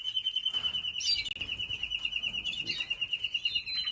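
Canary singing a long, fast trill of evenly repeated high notes, about ten a second, switching to a new, slightly higher trill near the end.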